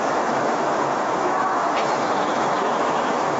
tondatei.de: ottostraße köln terasse